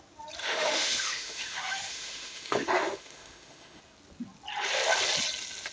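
Hot oil tempering (tadka) sizzling in two bursts of about a second and a half each as it is ladled into the kadhi, with sharp clinks of the steel ladle against the pans.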